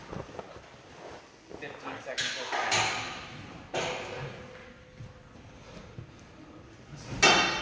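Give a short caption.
A series of sharp knocks and clanks.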